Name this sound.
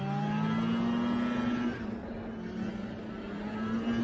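snowmobile engine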